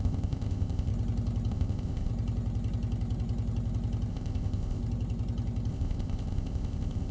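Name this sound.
motorcycle engine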